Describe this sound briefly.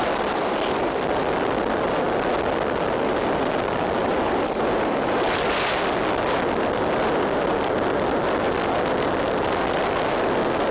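Loud, steady rushing of wind and rough sea heard from a ferry's open deck, with a few brief sharper surges.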